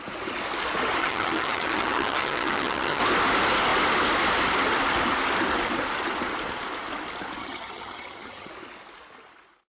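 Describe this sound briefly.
Running water rushing steadily.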